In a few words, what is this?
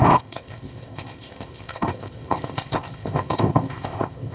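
frying oil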